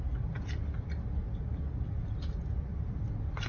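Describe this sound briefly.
Eating sounds: a plastic spoon clicking and scraping against an aluminium foil tray of rice while the eater chews, with a few scattered sharp clicks.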